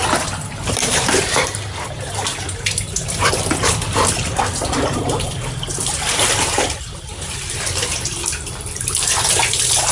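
Water splashing and running in a tiled bathroom as clothes are washed by hand, with a couple of sharp knocks about half a second in.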